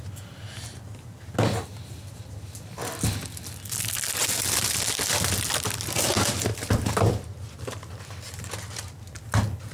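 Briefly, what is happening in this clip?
Wrapping and foil packs of Donruss Optic basketball cards being torn open.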